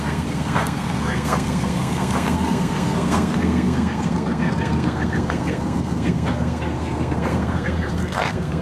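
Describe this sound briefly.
A Chevrolet Corvette V8 idling steadily, a low even rumble that holds its pitch without revving.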